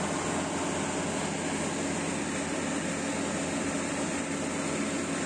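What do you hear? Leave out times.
Kubota AR90 combine harvester's diesel engine and threshing machinery running steadily under load at close range.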